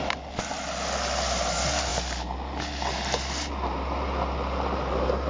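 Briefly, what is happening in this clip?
Small light truck driving up a gravel dirt road towards the listener.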